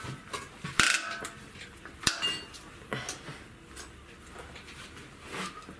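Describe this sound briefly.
Metal-on-metal clinks and clicks of an open-end wrench working the hex bolts of the adapter plate on a Shtenli walk-behind tractor engine as they are unscrewed. The clinks come irregularly, a few close together at times.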